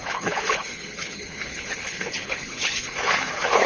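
Feet wading and splashing through shallow stream water, the splashes growing louder about three seconds in. A steady high-pitched buzz runs underneath.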